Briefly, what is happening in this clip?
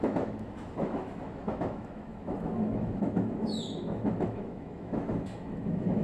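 Meitetsu 3500 series electric train running, heard from the driver's cab: a heavy rumble with rail-joint clicks, carrying the abnormal noise that the uploader cannot identify.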